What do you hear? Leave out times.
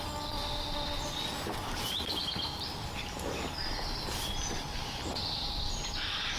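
Woodland ambience: birds chirping and whistling, over a faint steady hum. A few sharp clicks and rustles come from clothing and backpack gear being handled.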